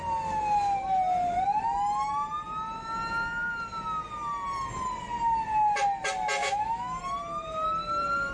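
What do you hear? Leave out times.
Fire engine siren wailing in slow rising and falling sweeps.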